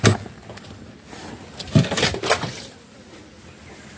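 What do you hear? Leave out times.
Irregular knocks and clatters of gear being handled in a small wooden boat.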